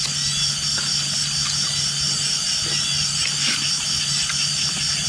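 Cricket chirping in a steady, rapid high-pitched pulse, about five pulses a second, over a low steady hum, with a few faint clicks.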